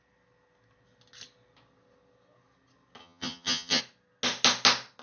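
Quick rasping strokes of hand work on a small leather card holder, in two runs of three, about four strokes a second.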